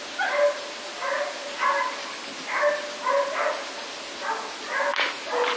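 An animal giving a series of short, whining, dog-like calls, about one or two a second. A single sharp crack comes about four and a half seconds in.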